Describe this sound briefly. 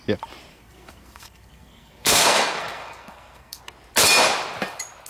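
Three shots from a .45 ACP pistol firing 230-grain full metal jacket rounds.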